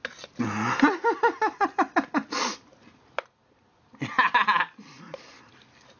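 A man making wordless vocal noises: a quick pulsing run of voiced sounds for about two seconds, a short sharp hiss, then another brief vocal sound about three and a half seconds in.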